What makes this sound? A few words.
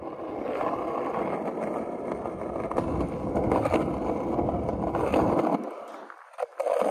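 skateboard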